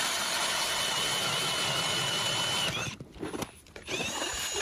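Cordless electric drill spinning a 6-inch ice auger as it bores through lake ice: a steady motor whine over the grinding of ice. It stops about three seconds in, then spins briefly again near the end.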